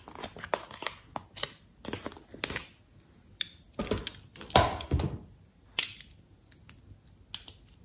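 Plastic eyeliner pens being pulled from a cardboard palette and handled: a run of quick clicks and taps, with a few louder scraping rustles in the middle.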